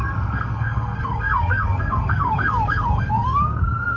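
Emergency vehicle siren in fast yelp mode, a falling whoop repeated about four times a second, switching about three seconds in to a slow rising wail that holds high. A low traffic rumble runs underneath.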